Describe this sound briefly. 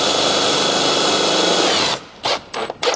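Milwaukee cordless impact driver with a PH2 bit running at speed, driving a self-tapping pan-head screw through the carbon grille into the bumper.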